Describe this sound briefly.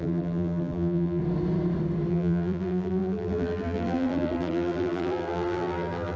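Motorcycle-engined dwarf race cars running together in a pack.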